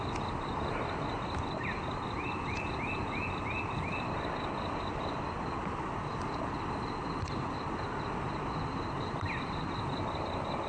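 Outdoor dawn ambience: a steady hiss with a fast, high-pitched ticking pulse throughout. About two seconds in, a bird gives a quick run of six short falling chirps, and later two sharp clicks stand out as the loudest sounds.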